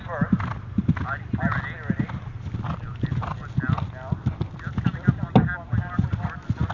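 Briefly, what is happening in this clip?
Hoofbeats of a horse cantering over grass turf, a quick run of hoof strikes throughout.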